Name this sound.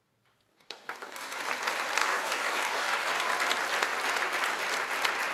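audience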